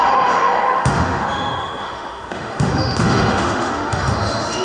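Volleyball rally on an indoor court: the ball is struck and hits the floor with sharp smacks about a second in and again around two and a half to three and a half seconds in, ringing in the hall. Sneakers squeak on the court floor several times in short high chirps.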